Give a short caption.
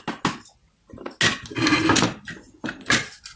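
Plastic parts and blade inserts of a handheld fruit and vegetable slicer being handled and fitted together: irregular clicks and knocks.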